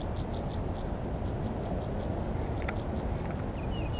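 Pond-bank ambience: a steady outdoor hiss with a run of quick, high-pitched ticks about five a second that fade out after about three and a half seconds. A single sharp click comes about three seconds in, and a few short, falling bird chirps come near the end.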